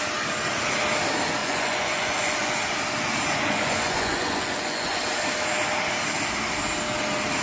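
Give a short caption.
Shark Ultralight Pet Pro corded stick vacuum running on carpet: a steady motor whine with a faint held tone.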